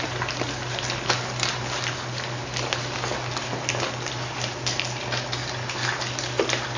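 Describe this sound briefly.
Greater Swiss Mountain Dog puppies, four weeks old, lapping and licking wet puppy mush from bowls: a dense, irregular patter of small wet smacking clicks over a steady low hum.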